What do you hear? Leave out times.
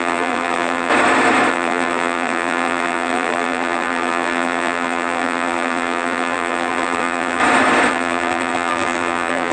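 Milling machine running steadily under load, feeding a cutter slowly across a cylinder casting.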